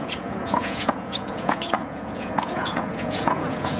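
A one-wall handball rally: a rubber handball is smacked by hand and hits the wall and the concrete court in sharp, irregular slaps about once a second, with faint crowd chatter behind.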